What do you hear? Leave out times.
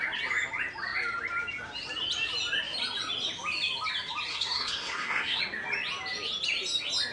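White-rumped shama (murai batu) singing loudly and without pause: a dense, fast stream of varied whistles, rapid trills and harsh chattering notes.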